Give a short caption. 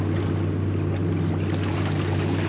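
A motorboat engine drones steadily, a low hum that holds without rising or falling.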